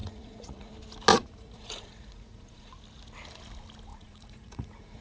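A landing net being lifted out of the water with a fish, water splashing and dripping from the mesh, over a steady low hum. A sharp, loud knock about a second in, and a softer one near the end, as gear bumps the boat.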